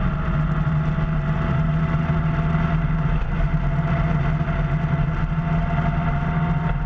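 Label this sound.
motorcycle engine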